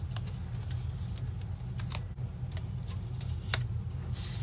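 Layered cardstock strips being laid out on a craft mat by hand: light taps and paper rustling, with a sharp tap about three and a half seconds in and a short rustle just after, over a steady low hum.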